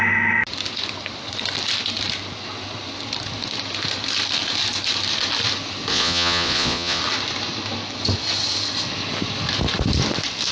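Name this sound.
boiling water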